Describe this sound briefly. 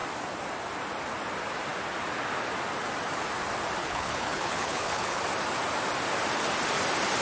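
Wind blowing across a field of tall grass, a steady rushing hiss with no distinct events.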